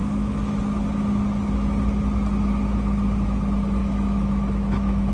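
Truck's diesel engine running steadily at low revs, heard from inside the cab: a low rumble with a constant droning tone.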